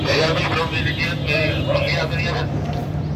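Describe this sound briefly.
Indistinct voices of people talking, over a steady low hum of vehicles.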